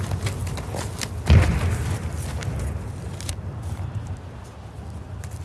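Distant battlefield gunfire: scattered sharp cracks over a low rumble, with one heavier artillery boom about one and a half seconds in, the whole dying away.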